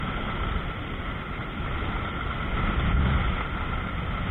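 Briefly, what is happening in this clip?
Heavy thunderstorm rain falling steadily.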